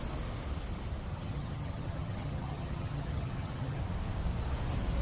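Steady low rumble of road traffic at rush hour, heard as an even background noise with no single vehicle standing out.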